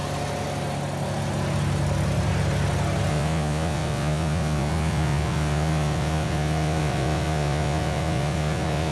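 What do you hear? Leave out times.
Vermeer BC1000 12-inch woodchipper running steadily.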